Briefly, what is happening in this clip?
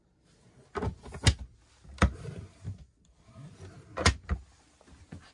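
Wooden overhead cupboard doors in a motorhome being opened and shut by hand: a series of sharp clicks and knocks from the catches and doors, with handling rustle between them.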